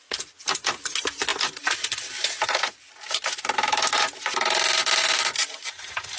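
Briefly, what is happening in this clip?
Light clicks and knocks of stones and tools being handled.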